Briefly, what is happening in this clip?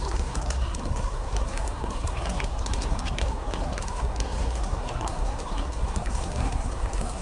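Water dripping into a puddle: many small, irregular plinks of drops over a steady low rumble.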